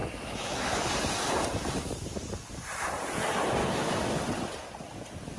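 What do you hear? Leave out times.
Small ocean waves breaking on a sandy beach right at the microphone, with three surges of foamy hiss that rise and fall as each wave breaks and washes up the sand. Wind rumbles on the microphone underneath.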